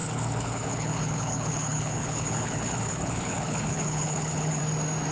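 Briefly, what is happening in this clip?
Sakpattana KM-D 4.1 rice combine harvester running steadily as it cuts and threshes rice. Its 225 HP turbocharged diesel engine gives a constant low drone.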